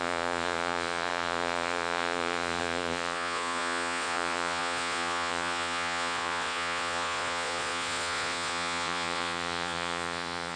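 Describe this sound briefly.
Toy rapid-transit train cars driven by a Marx double-reduction motor, running along three-rail tinplate track with a steady mechanical whir and wheel rattle.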